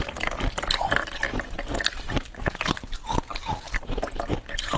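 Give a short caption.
Hard ice and freezer frost being bitten and chewed close to a clip-on microphone: dense, rapid crunching and crackling.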